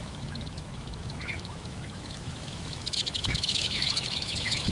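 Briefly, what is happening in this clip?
Lakeside outdoor sound of water lapping.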